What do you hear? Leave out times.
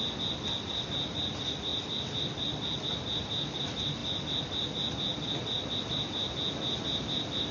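A cricket chirping steadily outside: one high, evenly pulsing trill that keeps the same rhythm throughout, over a faint low background hum.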